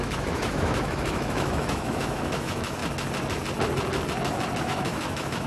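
Royal Enfield Himalayan's single-cylinder engine running hard at highway speed, its exhaust beats coming as a rapid, even rattle that quickens slightly, with wind rushing over the microphone.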